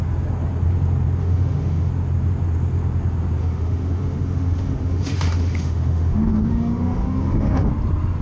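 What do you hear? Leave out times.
A steady low engine hum, with scattered clicks and knocks from handling the fish and tackle.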